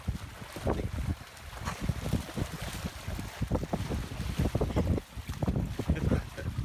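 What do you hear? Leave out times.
Gusty wind buffeting the microphone, an uneven low rumble with repeated thumps.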